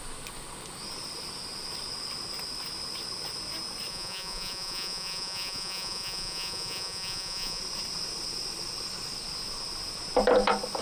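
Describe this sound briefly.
Insects chirring in a steady high-pitched drone, with a few sharp metallic clinks of small engine fittings being handled and set down on the diesel engine's sheet-steel fuel tank.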